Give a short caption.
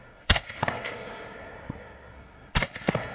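Bintac T9 PCP air pistol firing loud single shots.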